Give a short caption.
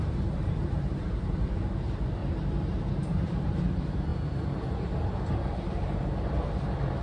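Alicante tram in motion: a steady low rumble that does not let up.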